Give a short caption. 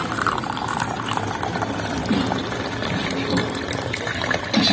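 Tea pouring in a thin stream into a ceramic cup, filling it.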